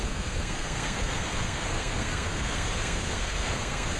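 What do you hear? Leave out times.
Steady rush of the Skógafoss waterfall plunging into its pool, heard close up from its base, with a heavy low rumble of wind and spray buffeting the microphone.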